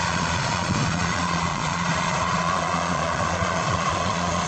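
AirAsia Airbus A320's jet engines running on the ground: a steady, even rush with a low hum and a held whine underneath.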